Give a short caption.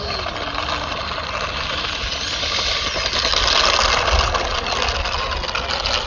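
Electric ducted fan of an FMS F-35 Lightning V2 64 mm RC jet running on the ground while the jet taxis.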